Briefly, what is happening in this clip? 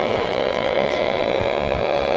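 Steady, even din with no clear tones, and two short hisses.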